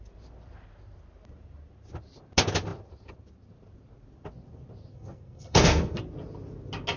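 Sharp metal knocks and clatter as a power-tool motor armature is set down and shifted in a steel bench vise. The two loudest knocks come about two and a half seconds in and again about five and a half seconds in, each followed by brief rattling.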